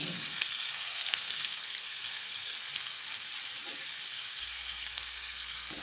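Chopped bitter gourd frying in oil in a wok: a faint steady sizzle with a few small pops.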